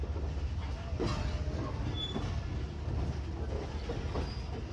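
Passenger train coach rolling slowly out of a station, heard from its open doorway: a steady low rumble with irregular clacks and knocks of the wheels over rail joints.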